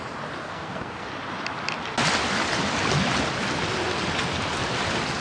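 Strong wind rushing over the microphone, with choppy river water splashing; the noise jumps suddenly louder about one and a half seconds in.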